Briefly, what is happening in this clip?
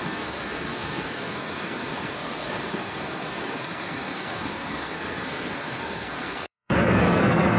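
White water rushing over rocks, a steady even rush.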